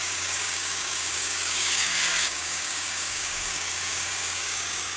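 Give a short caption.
Handheld electric polisher running against the bare metal panels of a trailer.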